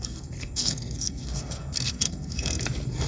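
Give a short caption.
Hands working a wiring harness and plastic electrical connector at a car alternator: light scattered clicks and scraping of plastic and metal.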